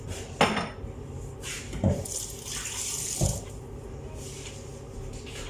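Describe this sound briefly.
Dishes and utensils clinking and clattering.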